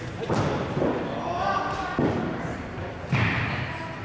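Three sharp knocks of cricket balls being hit and landing, echoing in a large indoor sports hall, the last the loudest, over faint background voices.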